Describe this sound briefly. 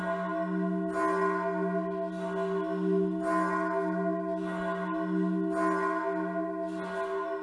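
A large church bell tolling in a steady, even rhythm, each stroke ringing on into the next.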